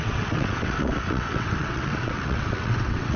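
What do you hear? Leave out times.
Wind buffeting the microphone over the noise of motorcycle and car traffic, heard while riding along a street.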